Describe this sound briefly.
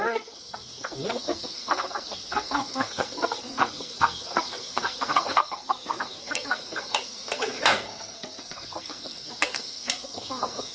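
A rooster crows and chickens call, with scattered rustling and clicks.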